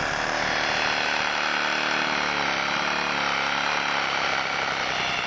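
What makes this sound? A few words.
reciprocating saw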